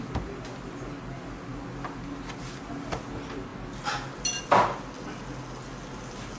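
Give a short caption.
Kitchen work at a floured counter and an electric pancake pan: a wooden rolling pin working scallion-pancake dough, with a few light knocks and clatters against a steady low hum.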